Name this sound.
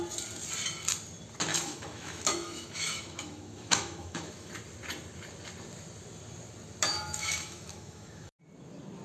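spatula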